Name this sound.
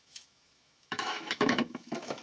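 fabric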